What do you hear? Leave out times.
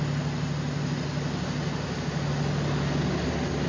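The Cummins ISX15 diesel engine of a Kenworth T800 tractor-trailer running steadily.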